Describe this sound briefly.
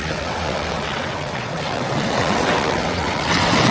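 Small waves breaking and washing up a sandy shore strewn with pebbles and shells.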